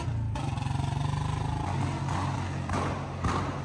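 Royal Enfield Bullet's single-cylinder engine and exhaust running under way with a steady low thump, with a few short noisy bursts about three seconds in.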